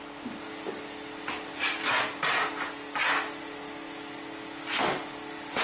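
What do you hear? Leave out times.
A cat's paws batting and scraping at cardboard boxes and a wooden shelf.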